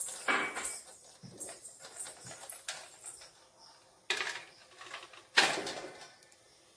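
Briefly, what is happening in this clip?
Light, irregular clinks and knocks of small shrine items being handled while the shrine is cleaned.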